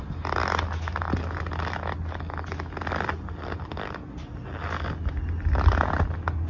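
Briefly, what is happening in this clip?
Rubber-soled Nike Air Force 1 sneakers stepping and scuffing on concrete: irregular scrapes and footfalls.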